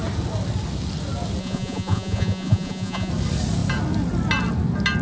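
Roti frying on a flat street-stall griddle, with a steady sizzle. In the second half come five sharp metallic clinks of the utensils against the griddle, about two-thirds of a second apart.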